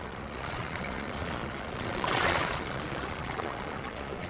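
Small sea waves washing in over the sand and swirling around a rock at the water's edge, one wash swelling louder about two and a half seconds in.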